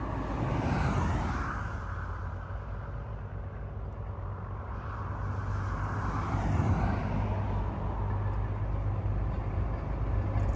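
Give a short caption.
Small diesel shunting locomotive running as it approaches slowly along the track.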